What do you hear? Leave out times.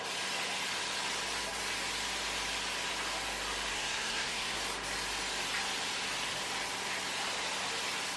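Gravity-feed paint spray gun hissing steadily as compressed air atomises paint onto a metal motorcycle fuel tank, with a steady hum underneath.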